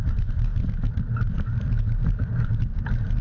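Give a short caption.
Steady wind rumble on the camera microphone, with the crunch of wheels rolling over a dirt track, as a dog pulls its rider along.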